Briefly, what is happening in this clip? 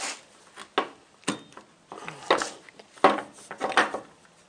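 Starter solenoid being worked apart by hand.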